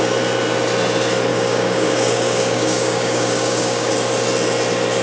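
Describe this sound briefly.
A jointer running.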